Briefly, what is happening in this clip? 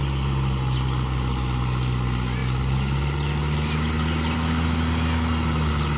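Kubota tractor's diesel engine running steadily as it pulls a rotavator through a flooded rice paddy.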